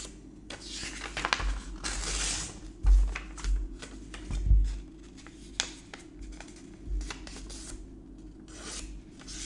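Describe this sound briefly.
A sheet of paper being handled and folded: rustling swishes and crisp creasing in several bursts with pauses between.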